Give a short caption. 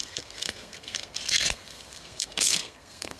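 Camping gear being handled in snow: fabric rustling as bedding is shaken out and spread.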